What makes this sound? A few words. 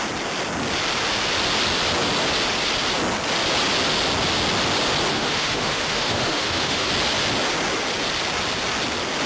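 wind noise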